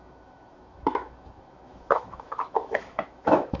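Light taps and knocks of cardboard trading-card boxes being handled and set down on a table, a few scattered ones in the second half.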